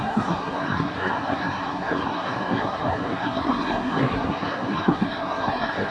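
Indian Railways passenger coach running along the line, heard from its side: a steady rumble and rattle of wheels on the rails, with two sharper knocks about five and six seconds in.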